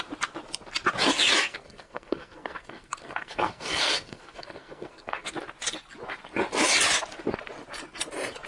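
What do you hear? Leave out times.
People eating noisily: slurping noodles and chewing.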